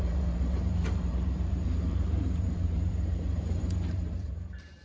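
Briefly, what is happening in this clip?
MBTA commuter-rail diesel locomotive running with a loud, steady low drone as the train moves away, easing off slightly.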